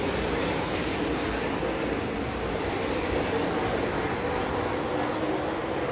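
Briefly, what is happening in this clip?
A pack of dirt-track late model race cars running laps, many engines at once in a loud, steady din.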